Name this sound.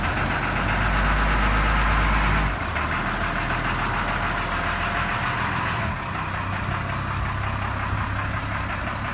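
diesel engine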